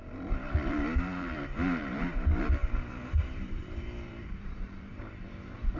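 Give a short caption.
Kawasaki KX250F single-cylinder four-stroke motocross engine heard from on the bike, revving up and dropping off again and again through gear changes and corners of a dirt track. Low thuds and wind rumble run underneath.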